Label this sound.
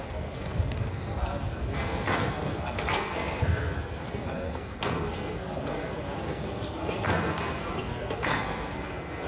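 squash ball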